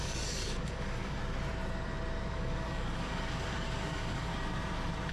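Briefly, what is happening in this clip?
Iveco Stralis truck's diesel engine idling, heard inside the cab as a steady hum with a low rumble.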